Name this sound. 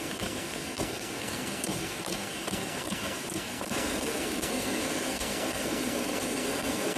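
tool strikes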